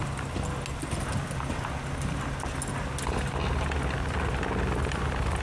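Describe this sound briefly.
Hoofbeats of a Quarter Horse–Paint gelding loping on soft arena dirt.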